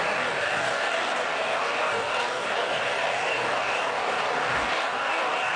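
Robot vacuum cleaner running: the steady whir of its suction fan and brush motors, with a faint high whine.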